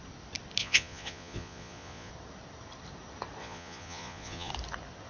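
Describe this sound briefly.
A puppy crunching and chewing pieces of cucumber fed from the hand, in irregular bursts of crisp bites with short pauses between.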